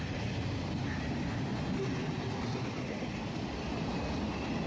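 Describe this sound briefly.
Intermodal freight train's cars, double-stack container cars and trailer flatcars, rolling past: a steady, loud rumble of steel wheels on the rails.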